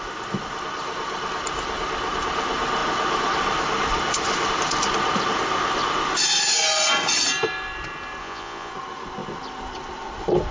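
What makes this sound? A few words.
saw bench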